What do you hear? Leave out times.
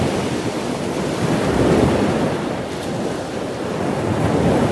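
Ocean surf: waves washing in and drawing back.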